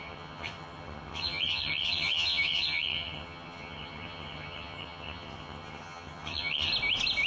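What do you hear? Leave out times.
Carolina wren singing.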